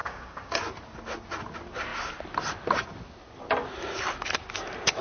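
Blue painter's tape and poster-board strips being handled and pressed onto the model airplane's motor-mount lugs: scattered rubbing, rustling and light clicks, the loudest a little before the end.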